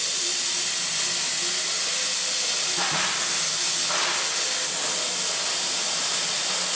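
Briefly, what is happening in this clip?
Desktop laser cutting machine running while it cuts wooden sheet: a steady hiss of air blowing through the cutting head's nozzle, with a faint whine from the gantry motors that wavers in pitch as the head changes direction.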